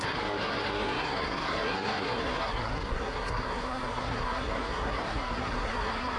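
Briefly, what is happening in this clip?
Airbus A380 jet engines running: a loud, steady rumble of the four-engine airliners taxiing and landing.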